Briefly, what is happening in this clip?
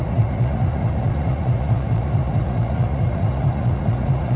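EMD RS1325 diesel switcher running with a steady, rhythmic low throb as it moves slowly along the yard track.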